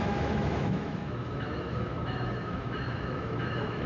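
A train rolling past on the track, a steady rumble with faint high tones that come and go.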